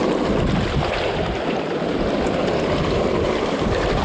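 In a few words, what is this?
waves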